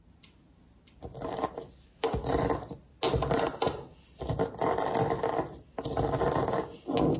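Spice seeds being ground coarsely with a pestle in a stone mortar: gritty crunching and scraping in about six bursts, one per round of grinding.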